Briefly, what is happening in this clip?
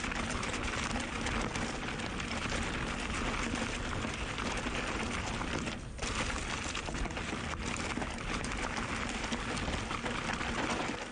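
Merida electric mountain bike descending a rough, rocky trail: tyres crunching over dirt, stones and pine needles, with continuous rattling and clattering from the bike.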